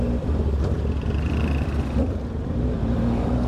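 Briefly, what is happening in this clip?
Honda CB650R's inline-four engine heard from the rider's seat while riding in traffic, its pitch rising and falling over and over as it is revved and eased off through the gears. The throttle body and fuel injectors are freshly cleaned and the spark plugs new iridium ones.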